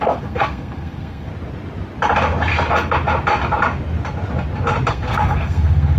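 Small clicks and metallic rattles of a nut and washer being handled and fitted onto the wheel axle of a plastic toy tractor trolley. A low, fast-pulsing buzz comes in near the end.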